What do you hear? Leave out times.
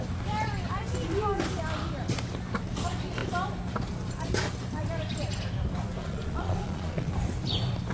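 Hoofbeats of a pony cantering and jumping on indoor arena footing, with scattered sharper knocks.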